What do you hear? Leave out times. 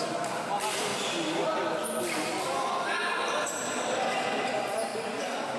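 Badminton rally: rackets hitting the shuttlecock with repeated sharp smacks at an irregular pace, echoing in a large indoor hall.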